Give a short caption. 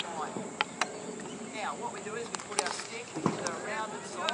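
Field hockey sticks knocking against hard balls: a scattering of sharp, irregular clicks.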